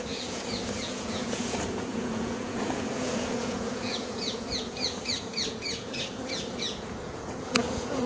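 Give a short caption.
Honeybees buzzing in a steady low hum.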